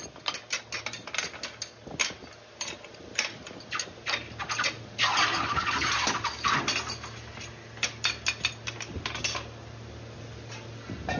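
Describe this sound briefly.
Steel parts of a piston casting die and hand tools clanking and clinking irregularly as the die is handled and set up, over a steady low machinery hum.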